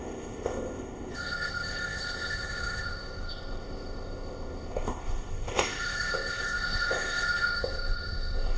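A telephone ringing twice, each ring a steady tone lasting about three seconds, with a pause of about a second between them. Footsteps of hard-soled shoes click on a stone floor.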